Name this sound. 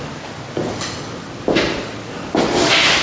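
footsteps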